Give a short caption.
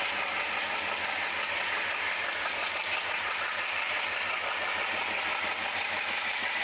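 ALCO-design diesel locomotive hauling a passenger train, its engine working hard with an even pulsing beat and growing slowly louder as it approaches.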